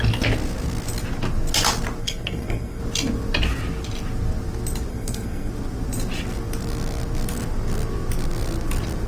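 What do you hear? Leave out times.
Sparse clicks and taps of a computer keyboard and mouse.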